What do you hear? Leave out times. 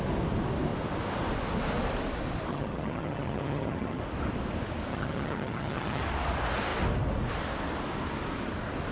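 Water rushing and splashing along a tube water slide, with wind buffeting the microphone; the noise swells briefly a few times.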